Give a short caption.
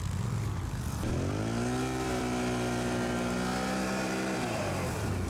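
ATV engines revving hard through deep, soft snow, the pitch climbing and falling in several long surges as the quads work to keep moving.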